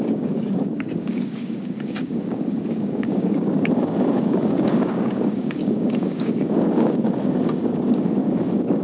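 Sandstorm wind buffeting the camera's microphone: a steady low rumble with faint scattered ticks.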